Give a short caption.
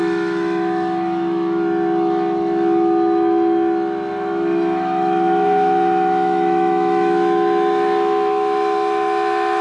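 Federal Signal Thunderbolt 1003 rotating-horn siren sounding a steady full-alert tone. It swells and fades in loudness as the horn turns, and its pitch wavers slightly, which the uploader puts down to the unit being sick.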